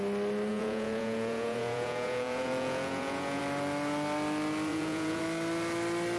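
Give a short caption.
Porsche 991 GT3 flat-six breathing through Evolution MotorSports aftermarket headers and exhaust, pulling under load on a chassis dynamometer. The revs climb slowly and steadily in one long pull.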